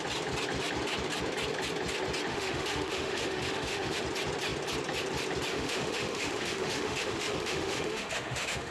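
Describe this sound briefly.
A tractor engine running steadily while its rear wheel drives a flat belt to a chaff cutter, whose flywheel blades chop green fodder in an even, repeating beat.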